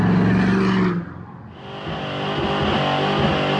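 A diesel pickup truck's engine pulls hard and drops away about a second in. Then a Mustang's engine revs through a burnout with a steady tire squeal over it.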